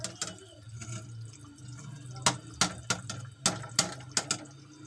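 Steel ladle stirring the watery cooked greens and chana dal in an aluminium pressure cooker: wet sloshing, then a run of about seven sharp clinks of the ladle against the pot from about halfway in, over a steady low hum.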